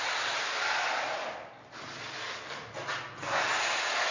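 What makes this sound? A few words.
putty knife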